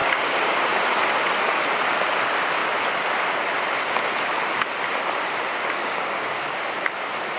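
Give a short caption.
Kananaskis River rushing over rocks at a small rapid.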